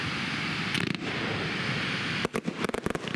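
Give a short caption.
Professional firework display.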